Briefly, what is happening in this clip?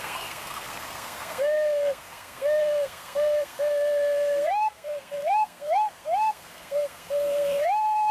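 Punai walik jawa pigeon whistling a series of calls.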